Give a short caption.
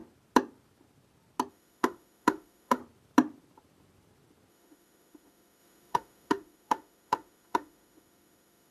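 Hammer striking a steel chisel to cut a notch in a wooden board.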